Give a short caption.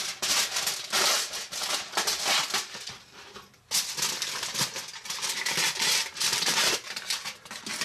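Aluminium foil crinkling and rustling in irregular bursts as it is folded and pressed around a small Easy Bake Oven baking pan.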